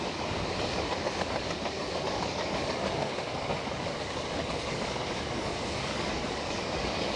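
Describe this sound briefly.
Diesel locomotives hauling a freight train past, their engines running under load with a thin high whine early on.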